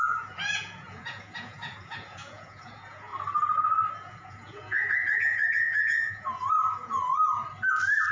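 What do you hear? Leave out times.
Poksay Hongkong laughingthrush singing.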